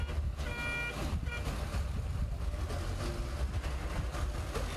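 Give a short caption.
A minibus engine running with a steady low rumble.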